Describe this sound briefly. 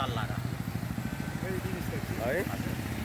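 A motorcycle engine running as a steady low drone of street traffic, under a man talking.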